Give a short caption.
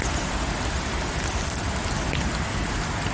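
Steady rain falling, with scattered sharper drips and drop hits over an even hiss.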